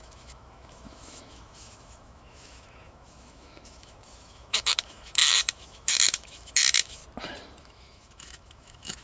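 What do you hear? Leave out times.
Knife whittling a wooden stick.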